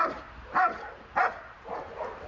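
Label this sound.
dog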